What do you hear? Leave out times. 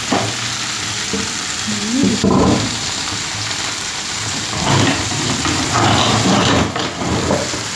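Grilled meats, sausages and melted cheese sizzling steadily on a hot black griddle tray.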